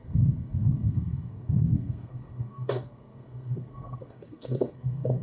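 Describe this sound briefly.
A few sharp clicks and knocks of tableware: a ceramic bowl with a metal spoon and a drinking glass being handled and set down on a glass tabletop, over a steady low hum.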